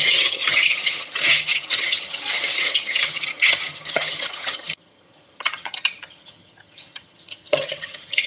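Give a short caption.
A ladle clinking and scraping against a stainless steel bowl while tossing a potato and nimki salad: a run of sharp clinks.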